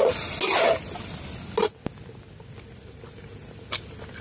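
Metal spatula scraping and clinking against a steel wok while stir-frying canned sardines in tomato sauce, with frying sizzle in the first second. A few sharp clinks, the loudest about two seconds in; after that it is much quieter, with a faint steady high tone and two light taps near the end.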